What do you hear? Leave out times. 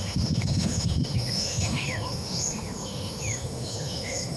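Outdoor insect chorus.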